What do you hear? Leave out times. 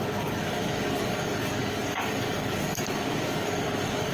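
A steady mechanical hum throughout.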